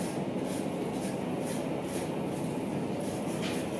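Steady roaring rumble of a forge running in the shop. Near the end there is a short hiss as the hot iron spoon is dipped into a bucket of quench water.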